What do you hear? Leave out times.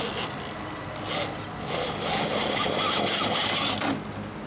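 Radio-controlled scale rock crawler's electric motor and gears whining, the pitch wavering with the throttle, as it crawls over rocks.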